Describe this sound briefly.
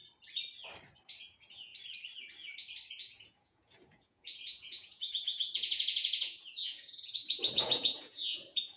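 Several caged finches, European goldfinches among them, singing at once: a continuous run of rapid, high twittering, trills and chirps, several birds overlapping.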